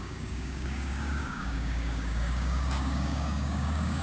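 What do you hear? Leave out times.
LiAZ 5292.67 city bus with a compressed-natural-gas engine pulling away and driving off.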